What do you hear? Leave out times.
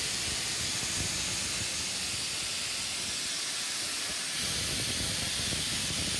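Steam locomotive K163, a Victorian Railways K-class 2-8-0, moving slowly past at close range with steam hissing from its open cylinder drain cocks.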